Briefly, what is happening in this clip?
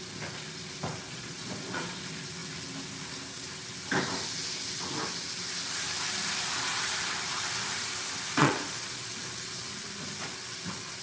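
Food sizzling in a pan on a gas stove.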